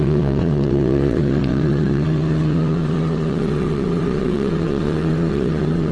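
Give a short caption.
A 2009 Yamaha FZ-6R's 600 cc inline-four, fitted with a Two Brothers Shorty aftermarket exhaust, idling steadily.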